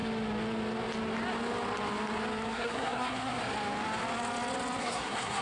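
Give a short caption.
Several race car engines revving hard and changing gear together, their notes rising and falling over one another as a pack of touring cars races on a dirt track.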